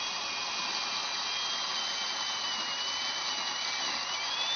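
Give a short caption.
Handheld electric power tool running at high speed with a high motor whine.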